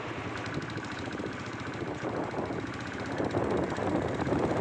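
Motorcycle engine running while riding, with wind buffeting the microphone; it grows louder about three seconds in.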